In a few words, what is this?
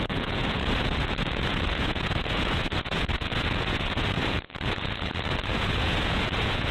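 radio static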